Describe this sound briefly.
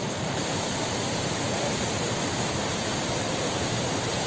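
Waterfall rushing close by: fast, churning water pouring over rock ledges, a loud, steady rush of water.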